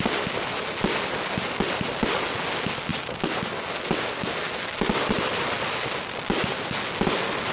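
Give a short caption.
Aerial fireworks display: shell bursts bang in rapid, irregular succession over continuous crackling.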